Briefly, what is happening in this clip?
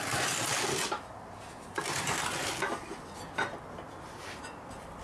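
Heavy fire-brick furnace in a steel angle-iron frame being turned around by hand: it scrapes and grinds as it slides, in two longer scrapes, with a few sharp clunks of metal and brick between them.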